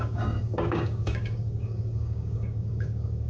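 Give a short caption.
A metal slotted spoon clinking and scraping against a nonstick wok while fried cashews are scooped out of the oil: a few scattered clicks and knocks.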